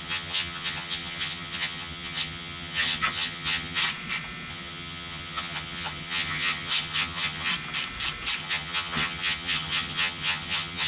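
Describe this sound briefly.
Ratchet wrench clicking faintly in quick runs of clicks with short pauses, as bolts on a diesel engine's valvetrain are turned.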